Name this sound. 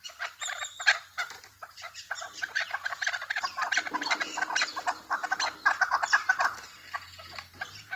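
partridge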